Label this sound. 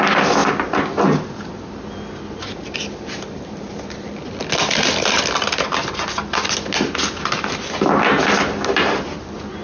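playing cards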